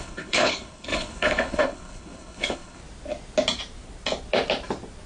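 Irregular clicks and taps of a hex driver and screws as the engine mount's screws are snugged tight and the mount is handled, about a dozen sharp ticks.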